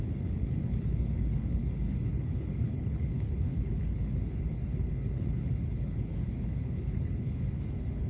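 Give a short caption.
Boeing 737-900 cabin noise on approach: a steady, loud low rumble of its CFM56 jet engines and the airflow over the fuselage, with a thin steady high tone running through it.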